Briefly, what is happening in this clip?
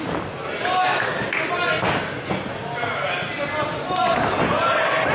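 Shouting voices from the crowd and corners around an MMA cage, broken by several sharp thuds from the fighters' strikes and footwork.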